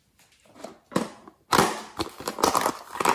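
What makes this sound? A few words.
plastic compact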